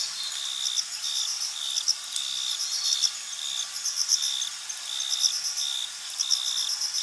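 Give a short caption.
Insects singing in high, rapid, rhythmic chirping pulses that repeat steadily.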